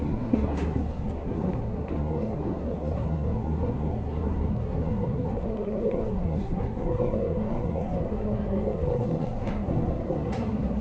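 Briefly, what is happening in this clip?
Moving train heard from inside the carriage: a steady running rumble from the wheels on the rails.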